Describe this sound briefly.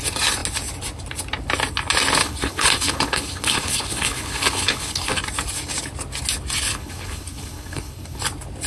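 Origami paper being handled and folded by hand: faint, irregular rustling and crinkling, with sharper crisp crackles as creases are pressed in.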